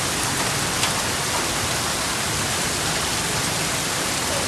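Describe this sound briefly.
Heavy rain mixed with hail pouring down onto paving and plants: a dense, steady hiss.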